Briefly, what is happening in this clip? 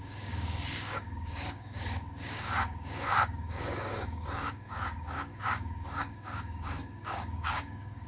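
An airbrush spraying black paint with a hiss of air that comes in many short bursts as the trigger is worked on and off, over a low, rhythmically pulsing hum.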